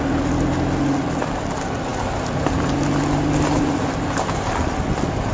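A vehicle moving slowly along a dirt road: steady engine hum and tyre noise, with scattered small clicks and crackles.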